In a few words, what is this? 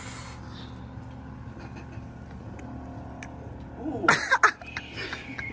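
machine hum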